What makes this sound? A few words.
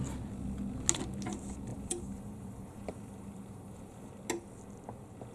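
handling noise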